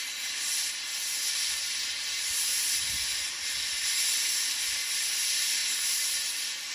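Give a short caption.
Oxy-acetylene torch with a scarfing tip giving a steady, unbroken hiss as its oxygen jet gouges weld off steel, blowing out the molten metal to separate the weld from the base plate.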